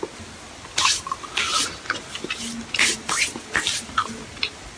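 Scattered quiet mouth clicks and short hissy noises of someone chewing a hard piece of black licorice taffy.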